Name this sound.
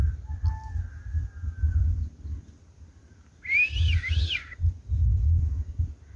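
peafowl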